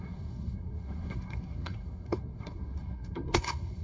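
Steady low rumble inside a car cabin, with a scattering of small sharp clicks and taps, the sharpest a little before the end.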